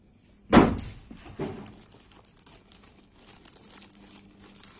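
A mango falling: one loud, sudden thud about a second in, then a softer second bump.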